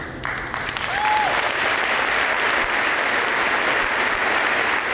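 Audience applauding, starting about half a second in, building up over the next second and then holding steady.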